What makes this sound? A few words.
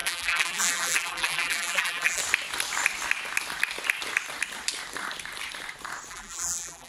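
applause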